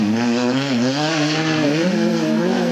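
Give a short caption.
Engines of stripped-down old race cars on a dirt autocross track, revving and easing off over and over through the bends, with a rushing haze of tyre and gravel noise.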